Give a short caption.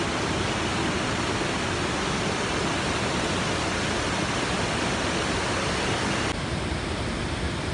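Water pouring over a low concrete weir.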